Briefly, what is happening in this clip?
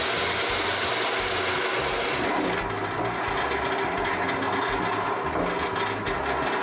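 Bench drill press boring through a walnut board with a 1-1/4-inch hole saw.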